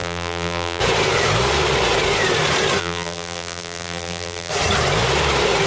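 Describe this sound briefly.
Land Rover Series III 2.25-litre four-cylinder petrol engine.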